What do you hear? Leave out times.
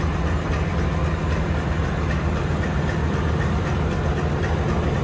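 Steady low drone and hiss of running machinery in a ship's engine room.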